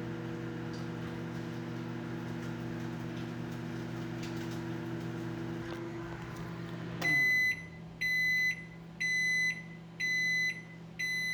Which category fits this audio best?
Sound effects > Other mechanisms, engines, machines